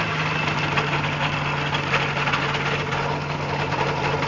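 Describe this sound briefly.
Microlight trike engine running at low power, its pitch rising and falling several times as the throttle is opened and closed.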